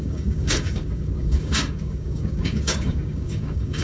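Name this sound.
laundry basket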